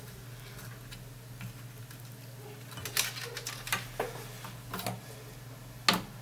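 Light clicks and knocks from handling a TV power board and its wiring while lamp wires are desoldered with a soldering iron: about five scattered clicks from about halfway, the sharpest near the end, over a steady low hum.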